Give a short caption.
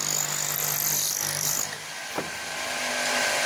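Twin-spindle woodworking drilling machine running, its two drill bits boring rows of holes in wooden chair parts with a steady motor hum and the hiss of cutting wood.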